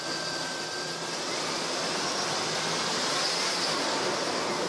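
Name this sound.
car engine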